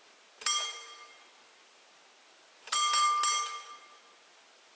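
Mechanical warning bell (Vorläutwerk) of a wire-operated railway crossing barrier being struck: one ring about half a second in, then three quick strokes around three seconds in, each ringing out and fading.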